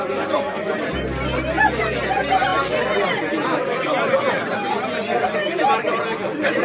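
Crowd of people talking among themselves, many voices overlapping into a steady murmur of chatter with no single speaker standing out.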